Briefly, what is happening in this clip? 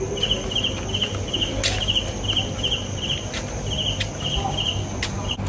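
Cricket chirping.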